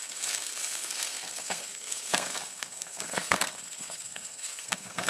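A steady high-pitched insect drone over a faint haze, with several sharp knocks and rustles, the loudest pair a little past the middle.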